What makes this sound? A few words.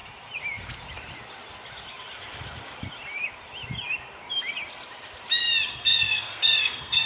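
bird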